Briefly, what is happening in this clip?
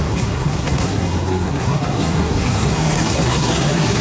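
Single-deck bus heard from inside the saloon.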